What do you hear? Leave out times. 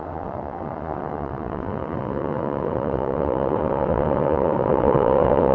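Ocean water rushing and splashing around a surfer and a helmet-mounted GoPro while surfing small waves.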